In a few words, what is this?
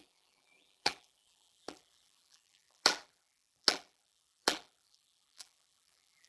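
knife in wood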